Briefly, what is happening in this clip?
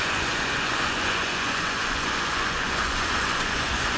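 Big-water whitewater rapid rushing steadily around a kayak.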